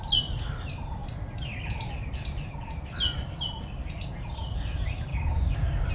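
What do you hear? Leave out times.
A chorus of small birds chirping.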